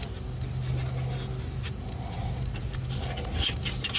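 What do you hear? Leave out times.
Scattered light clicks and scrapes of hands working metal parts inside a car door, as the window regulator's mounting bolts are threaded in finger-tight.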